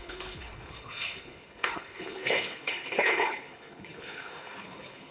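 Spatula scraping and knocking against a wok of thick chicken masala while it is stirred, with a cluster of loud clanks near the middle.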